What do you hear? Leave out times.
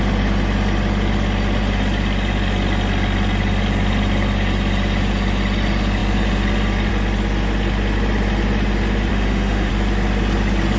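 Massey Ferguson GC1705 subcompact tractor's three-cylinder diesel engine running steadily, heard from the operator's seat while the loader and pallet forks work brush.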